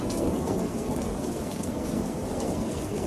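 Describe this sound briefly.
Heavy rain falling steadily with scattered drop ticks, over a low, continuous rumble of thunder.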